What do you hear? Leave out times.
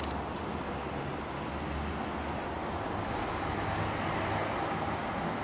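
Steady outdoor background noise.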